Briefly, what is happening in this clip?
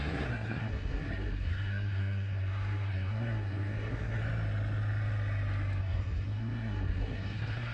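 Polaris RZR side-by-side's engine running on a rough dirt trail, its drone rising and falling with the throttle, heard from the driver's seat.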